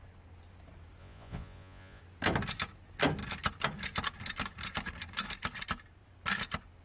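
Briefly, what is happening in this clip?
High-lift jack ratcheting in quick runs of sharp metal clicks as its handle is pumped, driving the jack foot down onto a tire's sidewall to break the bead loose from the rim.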